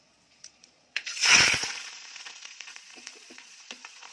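Fresh curry leaves dropped into a small pan of hot tempering oil with cumin, mustard seeds and dried red chillies: a sudden loud spluttering crackle about a second in that quickly dies down into a steady sizzle with scattered pops.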